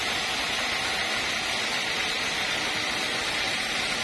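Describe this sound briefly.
Homemade band sawmill running steadily, its motor and blade giving an even, unchanging noise.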